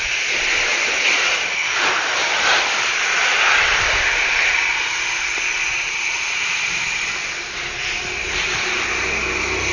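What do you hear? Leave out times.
Garden hose shower nozzle spraying water: a steady hiss.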